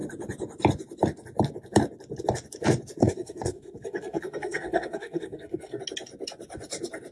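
Wax crayon scratching back and forth on drawing paper in quick colouring strokes. The strokes are firmer and more spaced in the first half, then lighter and closer together.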